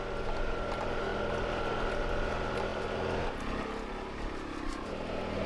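Engine of a side-by-side utility vehicle running as it is driven, a steady engine note that changes pitch about three seconds in.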